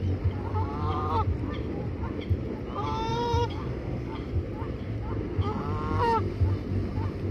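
Canada goose honking three times, each a drawn-out call of under a second with a slight bend in pitch.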